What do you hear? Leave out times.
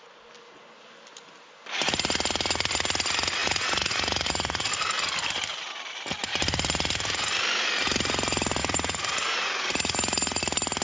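Electric demolition hammer breaking up rubble.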